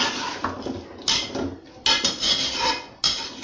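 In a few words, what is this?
spatula in pot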